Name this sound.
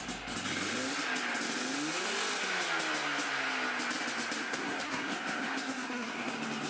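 snowmobile engine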